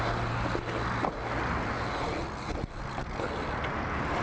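BMX bike rolling fast over asphalt: steady tyre and wind noise, with a couple of short knocks from the bike about a second in and near three seconds.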